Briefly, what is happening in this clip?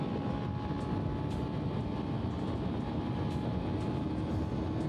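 Yamaha Sniper 150 underbone's single-cylinder engine at full throttle.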